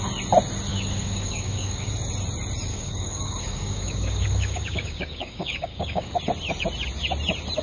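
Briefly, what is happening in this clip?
Hen clucking now and then while young chicks peep in many short falling notes, all fairly faint, over a steady high hiss.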